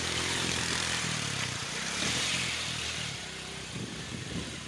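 Honda motorcycle engine running as the bike wades through shallow river water, with water splashing around it. The engine note rises and falls between about one and three seconds in.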